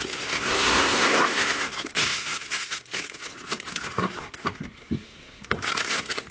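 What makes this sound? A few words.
cellophane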